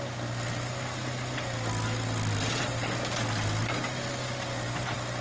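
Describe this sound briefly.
Kobelco SK03 excavator's diesel engine running steadily at close range, its low note swelling and easing a little, with scattered sharp knocks.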